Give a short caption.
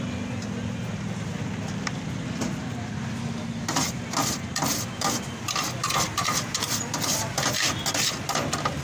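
A steady low rumble of street traffic.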